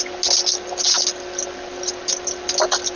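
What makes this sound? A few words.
ball chain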